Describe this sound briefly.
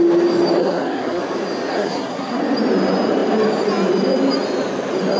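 Radio-controlled model hydraulic excavators digging and loading dirt, their electric motors and hydraulic pumps whining steadily, with a thin high whine running through.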